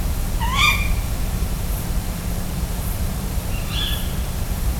Full moon rise on this quiet english town. Its midsummer and quite hot. You can here the owls echoing through the landscape.
10 August 2022, 23:50